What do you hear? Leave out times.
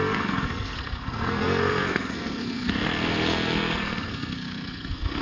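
Small two-stroke petrol engine of a 1/5-scale Primal RC monster truck revving up and down as it is driven hard, its pitch rising and falling again and again with the throttle.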